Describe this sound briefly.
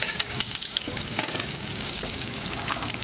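Metal spatula rapidly scraping and tapping a scrambled egg mixture on a large flat griddle (tawa), over a steady sizzle of frying.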